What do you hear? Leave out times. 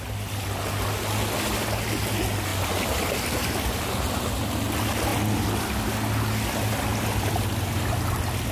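Small sea waves lapping and washing onto a pebble shore.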